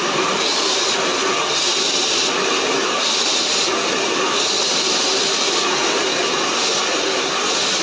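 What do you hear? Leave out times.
Handheld hair dryer blowing steadily on long hair being straightened with a round brush.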